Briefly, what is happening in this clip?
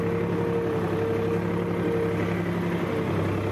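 Tractor diesel engine running.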